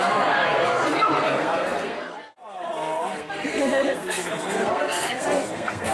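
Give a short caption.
Many voices talking at once: loud, overlapping party chatter in a room.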